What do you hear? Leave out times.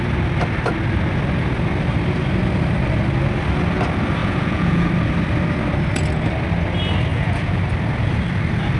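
Street traffic noise, a steady rumble of passing vehicles.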